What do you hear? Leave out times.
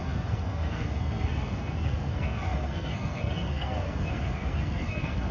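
Water birds in a nesting colony calling: many short high chirping calls overlapping.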